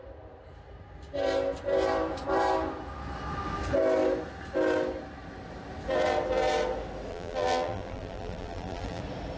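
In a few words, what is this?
train horn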